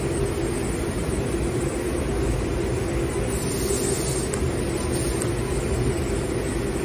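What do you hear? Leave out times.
Steady mechanical drone of an industrial laser cutting machine working sheet metal.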